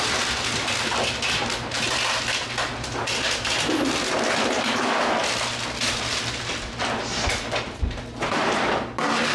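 Dry dog kibble rattling as it is poured from a paper bag into a plastic dog bowl and scattering onto a wooden floor, with a few sharper clatters near the end.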